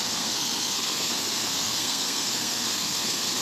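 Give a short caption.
Small waterfall cascading over rocks.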